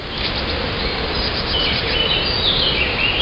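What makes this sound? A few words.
songbird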